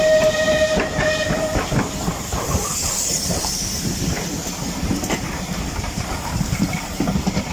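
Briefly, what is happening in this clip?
Steam-hauled passenger coaches passing close by, their wheels rumbling and clattering over the rail joints.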